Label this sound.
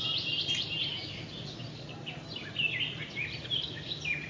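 bird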